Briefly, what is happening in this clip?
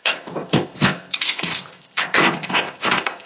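Plastic lower front panel of an LG washer dryer being pried off with a flat screwdriver.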